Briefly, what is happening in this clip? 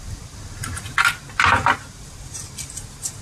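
Dried Cuban oregano stems snapping between the fingers.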